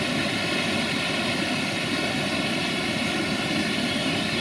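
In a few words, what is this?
waterfall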